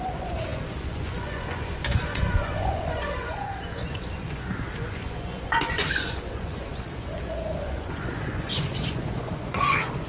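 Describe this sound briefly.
Metal spatula stirring spinach leaves blanching in hot water in a steel wok.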